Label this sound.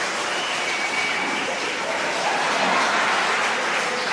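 applause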